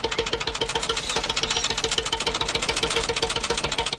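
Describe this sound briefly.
A machine running with a loud, fast, even rattle and a steady pitched tone.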